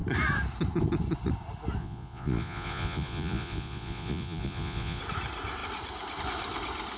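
A few knocks and clunks, then, about two and a half seconds in, a steady motor-like running noise sets in and holds.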